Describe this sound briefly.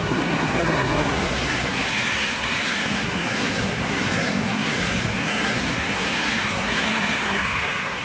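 ÖBB intercity passenger train passing at speed.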